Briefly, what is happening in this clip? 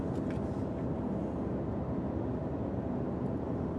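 Steady road and engine noise inside a car's cabin at highway speed.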